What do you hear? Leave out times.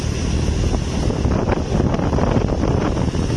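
Honda motorcycle engine running at a steady cruise, with wind rushing over the microphone.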